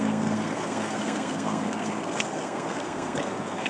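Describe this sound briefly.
Steady rush of river water at a rocky shoreline, with wind on the microphone.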